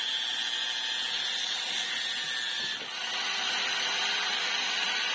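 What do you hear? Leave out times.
Sanding disc on an electric motor running with a steady whine while the edge of a wooden board is pressed against it, the whine shifting in pitch as the pressure changes, with a few brief dips.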